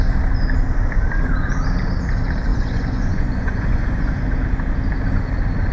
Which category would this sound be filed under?
Soundscapes > Nature